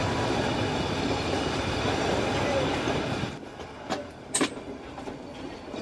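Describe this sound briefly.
Nilgiri Mountain Railway train running along the track.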